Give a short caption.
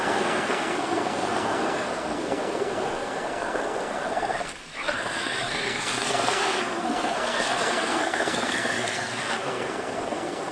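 Traxxas X-Maxx brushless electric RC monster truck driving, its motor and drivetrain whining and rising and falling in pitch with the throttle.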